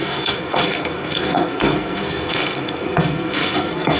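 Hands kneading soft maida dough in a glass bowl: irregular short knocks and squishes as the dough is pressed and pushed against the glass.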